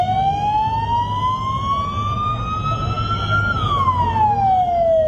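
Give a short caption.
Wailing siren.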